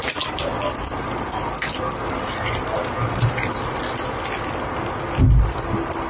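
Hot oil sizzling and spitting in a frying pan with pieces of fish in it, a scatter of small pops and crackles. One dull thump late on.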